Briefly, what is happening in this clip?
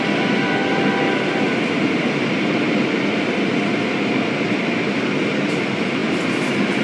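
Steady noise of an automatic tunnel car wash heard from inside the car, with hanging cloth strips sweeping over the car and water spraying onto it.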